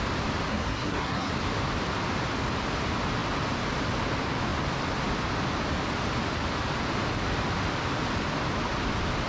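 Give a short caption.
Mountain river flowing: a steady, unbroken rush of water.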